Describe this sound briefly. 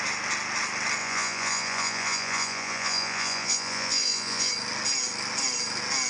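A handheld power tool with an abrasive disc runs steadily, scouring the wood surface.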